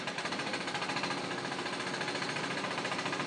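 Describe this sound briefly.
Jackhammer running steadily: a continuous rapid hammering of construction or renovation work.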